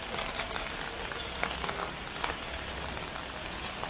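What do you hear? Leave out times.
Rain on a busy city street: a steady hiss with many small drop ticks scattered through it, over a low street rumble.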